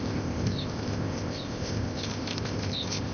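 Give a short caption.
Outdoor ambience.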